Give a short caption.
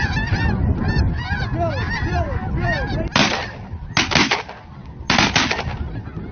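A flock of snow geese calling overhead, many short honking calls at once.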